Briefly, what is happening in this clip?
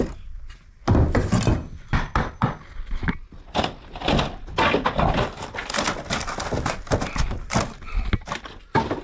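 Wooden wall panelling and timber framing being hammered and pried off by hand with a claw hammer: repeated irregular thuds, knocks and the crack of splintering wood.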